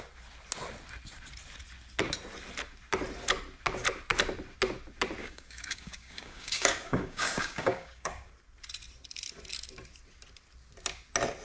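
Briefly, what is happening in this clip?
Hand tools and plastic film handled on a glass cutting board: irregular clicks, taps and knocks, with stretches of scraping and rustling as the film is lined up under a spirit level and cut along a straightedge with a utility knife.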